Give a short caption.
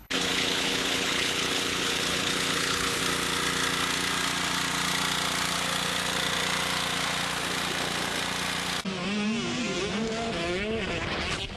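Gasoline pressure washer running steadily.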